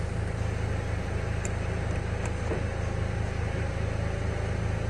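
Peugeot Partner's 1.6 HDi diesel engine idling steadily, still cold a short while after a cold start, heard from inside the cab as a low, even hum.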